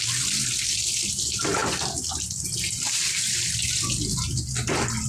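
Water poured from a plastic dipper over a dog being bathed, splashing onto a concrete floor. It comes in several pours, with fresh surges near the start, about one and a half seconds in and about four and a half seconds in.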